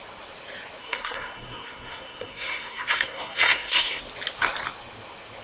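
Sheets of paper being handled and shuffled: a short rustle about a second in, then a longer stretch of rustling and crackling from about two and a half seconds in, with a sharp crackle midway.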